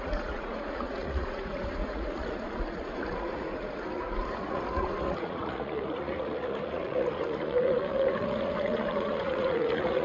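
Stream water rushing and splashing around a 1/10-scale RC crawler as its 540 35T electric motor and drivetrain whine, the pitch wavering as the truck pushes through the water. The whine grows louder for a few seconds near the end.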